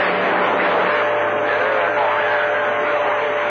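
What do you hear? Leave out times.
CB radio receiving long-distance skip on channel 28: garbled voices buried in static, with steady whistling tones over them.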